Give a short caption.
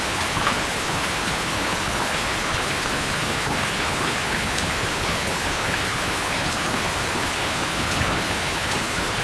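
Steady rain, an even hiss with scattered drop ticks.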